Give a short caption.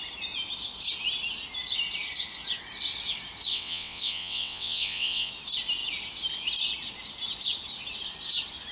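A dense chorus of small birds chirping and twittering without pause.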